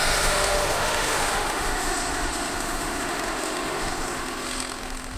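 ASP 130 engine of a radio-controlled Lazy Ace model biplane running in flight, its pitch falling as the plane flies away and then holding steady.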